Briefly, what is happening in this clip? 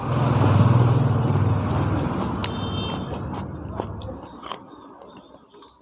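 Close-miked chewing and wet mouth clicks of a person eating pork curry and rice by hand, heard as many short, sharp clicks.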